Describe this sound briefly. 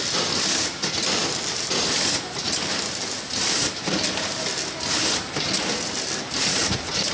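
Vertical form-fill-seal machine running while it bags caramel-coated popcorn: a dense, irregular patter and rattle of many small hard impacts as the popcorn drops through the filler into the bags, with the machine's clatter.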